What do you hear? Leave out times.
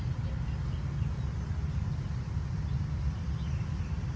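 Open-air ambience: a steady low rumble, with a few faint high chirps now and then.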